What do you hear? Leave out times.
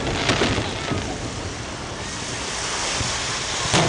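Aerial firework shells bursting.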